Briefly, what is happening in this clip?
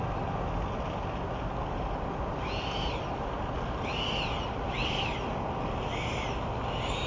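Electric ducted-fan motor of a 64 mm Freewing F-22 RC jet running at low taxi throttle, a steady rushing hiss.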